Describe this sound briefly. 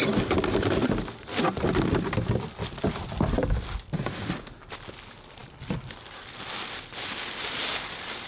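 Clear plastic bag crinkling and rustling as a subwoofer is lifted from its cardboard box and unwrapped, with small knocks from the box.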